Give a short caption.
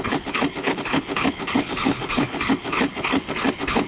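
Xprinter XP-76 76 mm dot-matrix receipt printer printing a test page.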